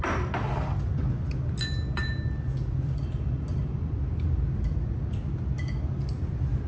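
Tableware clinking at a meal: eating utensils knocking against ceramic bowls and dishes, a sharp clink about a quarter second in, then scattered lighter clinks, one ringing briefly a little after two seconds. A steady low hum runs underneath.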